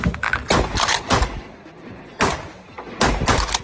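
Several shotguns firing in quick succession, in three bursts: a rapid cluster about a second in, a single shot past the middle, and another cluster near the end.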